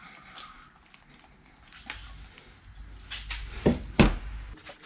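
Handling noise of a clear plastic hose inside a plastic cooler. Mostly quiet at first, then a low rumble in the second half with a few sharp knocks, the loudest about four seconds in.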